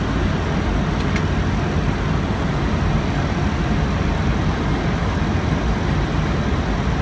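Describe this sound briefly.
Steady cockpit noise of an Airbus A320 on final approach: an even rush of airflow and engine noise, strongest in the low range, with no change in level.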